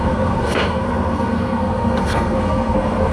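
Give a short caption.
A chef's knife slicing green onions on a plastic cutting board.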